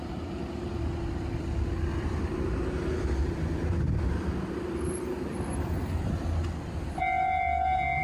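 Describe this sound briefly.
Road traffic passing on the coastal road beside the railway.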